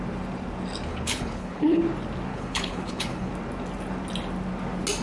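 Close-up mouth sounds of a person eating instant ramen noodles: wet slurping, chewing and lip-smacking clicks, with a brief hum from the throat about two seconds in.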